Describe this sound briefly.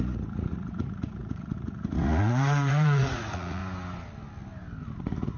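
TRS trials motorcycle's two-stroke engine revving in short rises and falls as the bike climbs over rocks, with scattered knocks.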